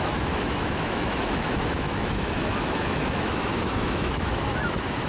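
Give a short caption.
Ocean surf breaking and washing up a sandy beach, a steady rushing wash, with wind on the microphone and a few faint children's shouts.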